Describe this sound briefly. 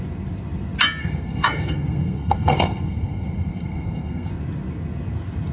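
A few sharp metallic clinks, brake pads' steel backing plates knocking against the caliper bracket and its spring clips as they are handled and fitted, over a steady low background rumble.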